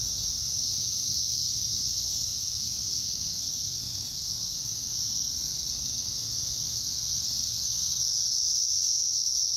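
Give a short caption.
Dense chorus of Brood X periodical cicadas.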